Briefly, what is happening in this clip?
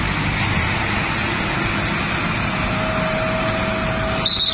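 Voices of people talking beside a road over the steady rumble of traffic and idling vehicles, with four short high-pitched chirps scattered through.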